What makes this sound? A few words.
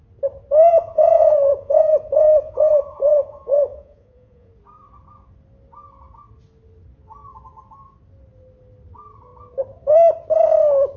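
dove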